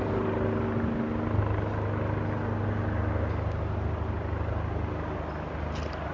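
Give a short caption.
Helicopter passing low overhead, very loud.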